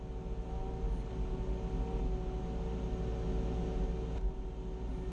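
Mini excavator's diesel engine and hydraulics running steadily, heard from inside the cab, a low rumble with a steady whine over it as the machine swings.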